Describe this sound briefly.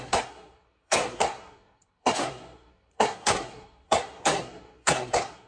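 Century Arms VSKA, a semi-automatic AK-pattern rifle in 7.62x39mm, firing about two dozen shots at an uneven pace, some single and some in quick pairs. Each shot has an echoing tail from the indoor range.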